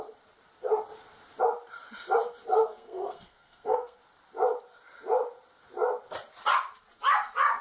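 Dog barking over and over in short, quick barks, about two or three a second, louder and faster for the last couple of seconds.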